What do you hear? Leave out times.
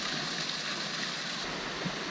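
Water from a small cascade splashing into a stone-walled natural pool, with a rocky stream running: a steady rush of water.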